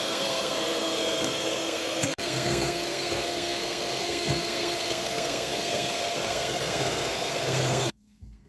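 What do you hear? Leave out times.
Electric hand mixer whipping egg whites in a glass bowl.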